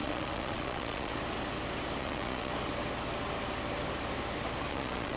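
Carlisle CC lampworking torch flame burning steadily, an even rushing noise with no changes.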